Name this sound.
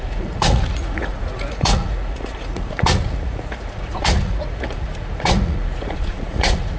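beats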